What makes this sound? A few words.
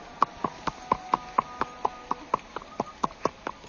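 horse hooves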